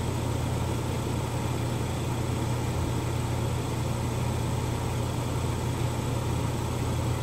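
Honda Accord's engine idling, a low, even hum with no change.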